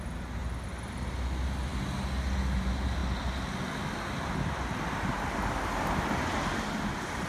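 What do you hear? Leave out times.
Road traffic.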